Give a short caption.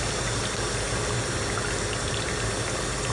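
Yeast donuts deep-frying in hot oil in a frying pan: the oil sizzling steadily, with a few small pops.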